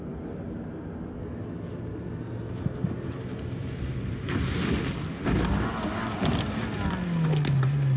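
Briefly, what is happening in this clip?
Remote-controlled Pontiac Grand Am's engine running steadily as the car drives across a muddy field.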